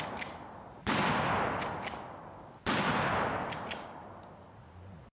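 Three gunshots, about 1.8 seconds apart, each fading in a long echoing tail with two light clicks in it; the sound cuts off suddenly near the end.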